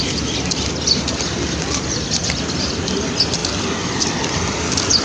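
Steady background noise with a few faint, short, high bird chirps scattered through it.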